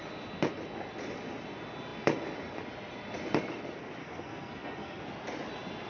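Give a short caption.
New Year fireworks and firecrackers going off across a city: sharp bangs at irregular intervals over a constant din of distant popping.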